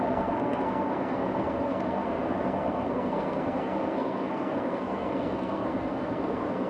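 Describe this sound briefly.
G scale model freight train, hauled by a pair of USA Trains SD70MAC locomotives, rolling steadily along garden track: a continuous hum and rumble of wheels on rail that slowly fades.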